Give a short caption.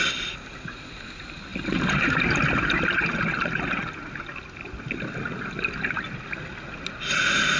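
Scuba diver's regulator underwater: slow breathing, with four hissing inhales through the demand valve and bubbling exhales between them.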